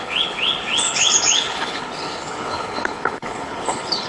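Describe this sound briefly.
Songbirds singing outdoors.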